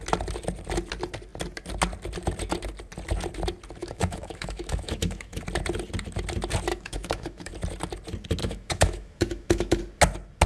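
Cox Endeavour tenkeyless electrostatic-capacitive keyboard with PBT keycaps being typed on with both hands: a fast, steady stream of keystrokes that thins to a few separate, louder strokes near the end.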